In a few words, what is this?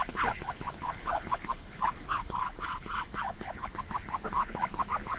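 duck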